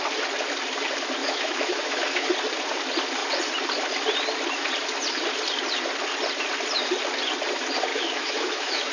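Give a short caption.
Steady trickling, flowing water, like a small stream.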